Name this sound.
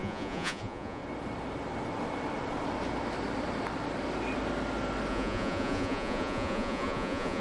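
car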